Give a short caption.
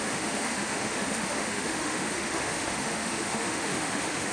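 Mountain valley stream running over rocks: a steady, even rush of flowing and splashing water.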